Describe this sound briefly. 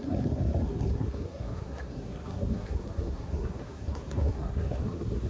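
Small waves lapping and splashing against the stone edge of a pond, with a low gusty rumble of wind on the microphone.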